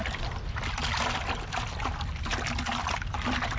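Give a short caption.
Water splashing and sloshing in a plastic bucket as a hand grabs at live bait fish, in repeated irregular splashes over a steady low rumble.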